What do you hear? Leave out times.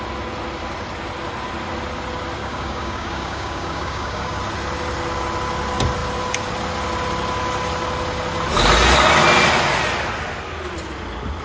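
Steady mechanical hum with a low rumble and a few steady tones underneath.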